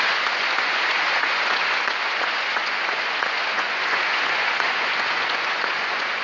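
Large audience applauding steadily, a dense clapping that holds an even level throughout.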